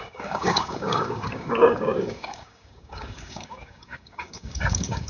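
Dogs vocalizing while they play-wrestle, a few short calls clustered in the first half, with a low rumble near the end.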